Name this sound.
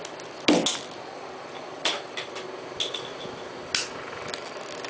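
bottle cap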